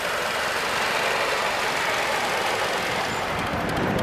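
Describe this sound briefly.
Ride-on miniature railway train rolling along the track.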